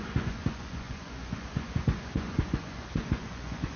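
Marker pen tapping and knocking on a whiteboard as characters are written: a string of soft, irregular low taps, a few each second.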